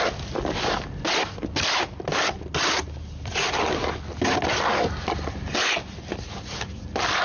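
A hand trowel scraping and stirring through damp, crumbly rapid-set mortar mix in a mortar tub. The gritty strokes come irregularly, about one or two a second.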